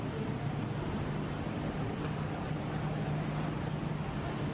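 A steady low mechanical hum, like a small motor running, with an even hiss over it.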